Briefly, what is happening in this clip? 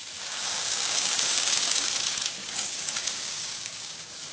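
Creaking mooring ropes of boats tied up at a dock.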